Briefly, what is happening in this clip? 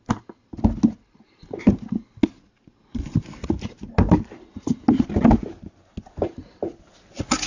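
Cardboard shipping case being opened and its sealed boxes handled.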